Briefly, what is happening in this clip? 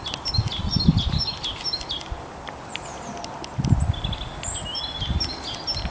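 Small birds singing, two spells of quick repeated high chirps, over wind buffeting the microphone in low gusts that come and go.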